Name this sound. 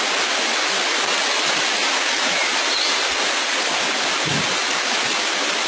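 water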